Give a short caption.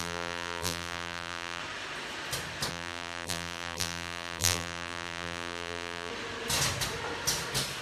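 Automatic piston filling and capping line running.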